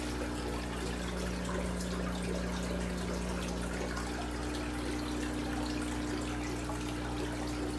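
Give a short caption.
Aquarium filter water trickling and splashing steadily, over a steady low hum.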